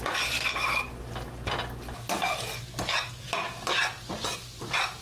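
A perforated steel spoon scraping and stirring goat liver pieces around a stainless steel kadai, about two strokes a second, over the sizzle of the liver frying in masala. The liver is being fried until it changes colour.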